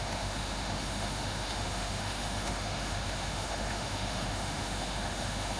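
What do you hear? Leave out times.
Potato sticks deep-frying in hot oil, a steady sizzle and bubbling.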